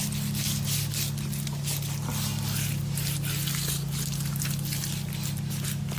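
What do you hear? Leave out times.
Wet Ultracal 30 gypsum cement being dabbed on as a mold's beauty coat: a quick, irregular string of short, soft dabs and smears, over a steady low hum.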